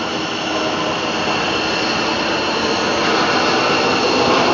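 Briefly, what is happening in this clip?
McDonnell Douglas KC-10 Extender's three General Electric CF6 turbofans at takeoff power as the tanker rolls, lifts off and climbs out.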